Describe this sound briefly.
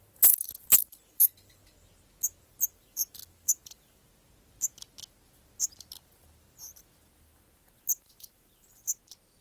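Black redstarts calling at the nest: a scatter of short, high-pitched chirps.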